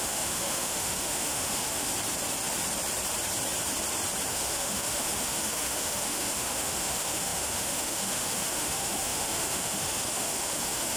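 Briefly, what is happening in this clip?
Small waterfall: thin streams of water falling down a rock face and splashing into a shallow pool, a steady, even hiss that does not change.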